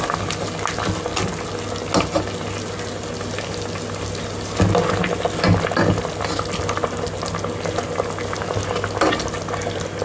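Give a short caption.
A ladle stirring and scooping through a pot of simmering meat stock, with occasional knocks of the ladle against the stainless steel pot and a steady low hum underneath.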